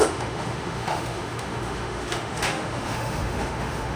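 A dog carrying a bone jumps down onto a wooden floor: a sharp knock about a fifth of a second in, then a few light scattered clicks of claws and bone.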